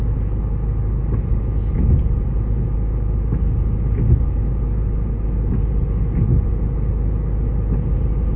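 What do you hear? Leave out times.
A vehicle engine idling steadily, a low rumble heard from inside the cabin.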